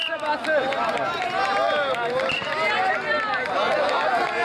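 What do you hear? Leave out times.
Crowd of many voices shouting and calling out over one another, with scattered sharp clicks.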